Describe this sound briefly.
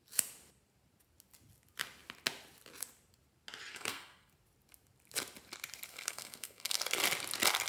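Thin plastic piping bag crinkling and rustling as it is handled and squeezed to push out thick slime. A few separate crinkles come first.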